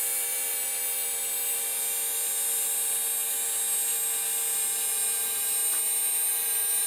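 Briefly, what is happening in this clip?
Boeing 737 vertical gyroscope (model 314) rotor spinning up under power. Its whine is made of several tones that rise slowly in pitch, the highest the loudest, over a steady hum.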